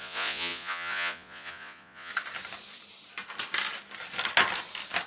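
Hard plastic clicking and clattering as a Gillette Styler trimmer's blue plastic comb attachments are worked loose from its clear plastic case. The clicks are sharp and irregular, with a loud one near the end.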